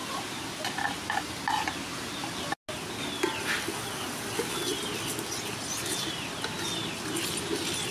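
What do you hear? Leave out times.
Pot of water boiling on a clay stove, a steady bubbling hiss.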